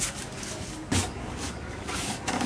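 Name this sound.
knocking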